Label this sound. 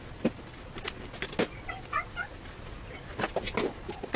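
handling noise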